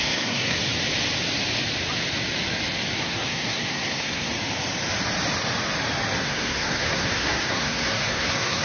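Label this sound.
waterfall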